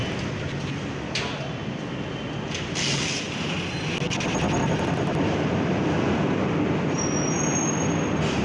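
Steady, loud background din of an underground parking garage, with a short click about one and a half seconds in. The din grows louder about halfway through.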